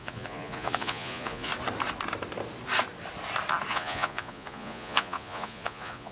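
Rustling, scraping and small clicks of clothing and objects being handled, starting about half a second in and thinning out near the end.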